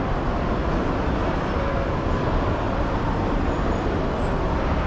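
Steady city street noise, mainly the low rumble of passing traffic.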